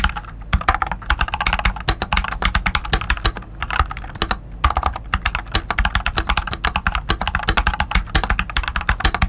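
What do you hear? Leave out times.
Continuous typing on a stock FL Esports CMMK MK870 mechanical keyboard with Jwick Black v2 linear switches and ABS doubleshot MSA-profile keycaps: a steady run of key clacks.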